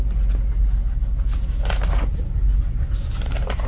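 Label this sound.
paper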